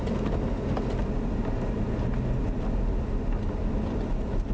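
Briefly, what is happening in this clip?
A vehicle heard from inside the cab, driving on a snowy road: a steady engine hum with road and wind noise, and scattered light clicks.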